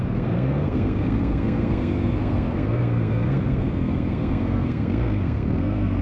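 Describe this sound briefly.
Dirt bike engine running hard on a motocross track, its pitch rising and falling over and over as it revs out and shifts.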